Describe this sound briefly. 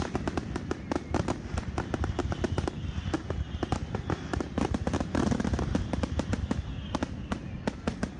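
Fireworks display in a rapid barrage: dozens of bursts and crackling reports in quick succession over a continuous low rumble.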